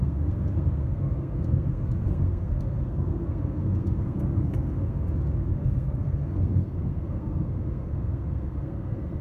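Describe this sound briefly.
Inside a moving car's cabin.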